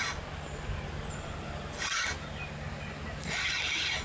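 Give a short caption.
Spinning reel being cranked to retrieve line, its gears whirring.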